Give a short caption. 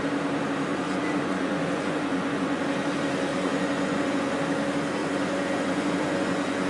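Excavator engine and hydraulics running steadily, heard from the operator's cab, with a constant drone and whine.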